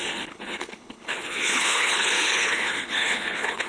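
A paper page of a picture book being turned: a soft rustle and slide of paper, strongest from about a second in to three seconds in, with a few light handling ticks near the end.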